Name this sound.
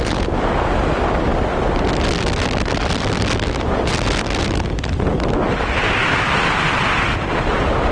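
wind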